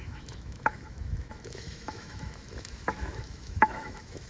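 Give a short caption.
Sliced bell peppers dropping into a hot metal pot of frying vegetables, with a soft sizzle. A few sharp knocks ring briefly off the pot.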